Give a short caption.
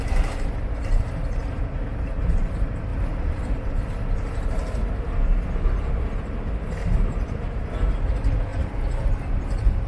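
Semi-truck cruising at highway speed, heard from inside the cab: a steady low engine drone and road rumble, with irregular small knocks and rattles.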